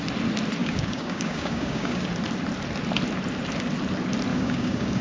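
Light cold rain falling: scattered drops ticking over a steady soft hiss.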